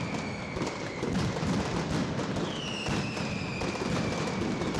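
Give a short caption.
Mascletà firecrackers crackling densely and without pause.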